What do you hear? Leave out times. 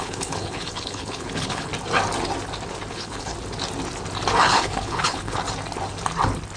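Thickened caramel sauce bubbling in a nonstick frying pan as a metal spoon stirs it.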